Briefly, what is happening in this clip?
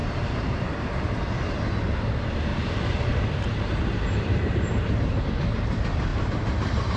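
Long double-stack container freight train running past steadily, its wheels and cars making a continuous, even noise.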